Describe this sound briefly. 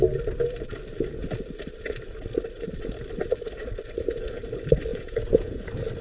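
Low, muffled water sloshing and gurgling.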